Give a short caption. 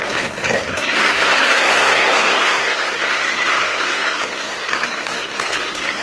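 Mountain bike riding over chunky granite rock: tyres crunch over rock and grit while the bike rattles with many sharp clicks and knocks.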